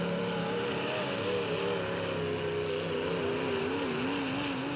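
Several demolition derby trucks' engines running and revving together, their pitches wavering up and down over a steady loud wash of noise.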